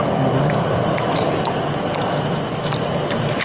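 Close eating sounds of yellow watermelon being bitten and chewed: scattered wet, crisp clicks, the sharpest about three and a half seconds in.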